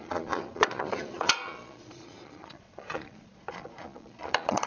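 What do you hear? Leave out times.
Socket ratchet wrench clicking in quick runs as bolts on the drum sander's lower cover are worked loose.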